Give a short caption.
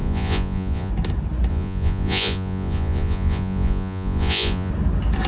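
Room ambience: a steady low hum with about half a dozen short, sharp clicks at irregular intervals.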